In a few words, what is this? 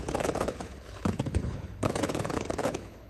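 firecrackers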